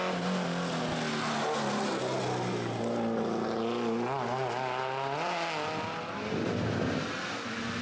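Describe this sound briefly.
Alfa Romeo saloon race car's engine revving hard and lifting off over and over as it weaves through a slalom of cones, its pitch climbing and dropping with each burst of throttle.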